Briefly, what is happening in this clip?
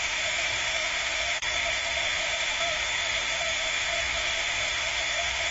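Kerosene heater burning during its warm-up just after lighting on a fresh wick: a faint, steady hiss.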